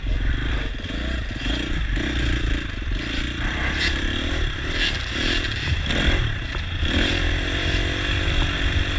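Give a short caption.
Dirt bike engine running and revving up and down as it rides a rough trail, heard from on board, with rattling and scraping from the camera and bike over the bumps.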